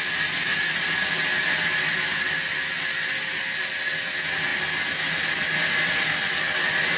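Band saw running with a steady whir and hiss.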